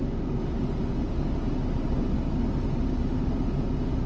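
Steady drone of a vehicle's running engine heard inside the cab, with a faint held hum under it.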